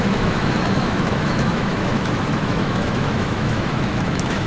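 Steady rain falling, a dense hiss with the small ticks of individual drops landing close to the microphone.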